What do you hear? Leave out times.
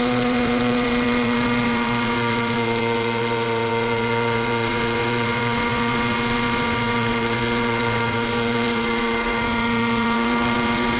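Steady droning hum with several overtones and a hiss above it, from an FPV model plane's electric motor and propeller heard through the onboard video link's audio.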